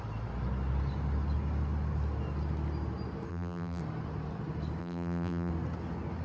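Low engine rumble from an unseen motor vehicle, swelling about half a second in and then running steadily with slight shifts in pitch.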